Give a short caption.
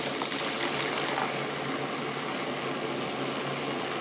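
Minced pork in broth simmering and bubbling steadily in a stainless steel frying pan, over a low steady hum.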